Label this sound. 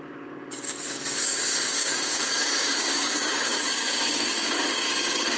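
wood lathe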